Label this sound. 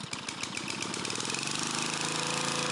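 pressure washer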